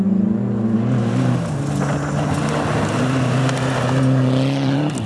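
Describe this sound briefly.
VW Golf II 1.9 TDI rally car's four-cylinder turbodiesel engine running under power as the car slides through a loose dirt corner.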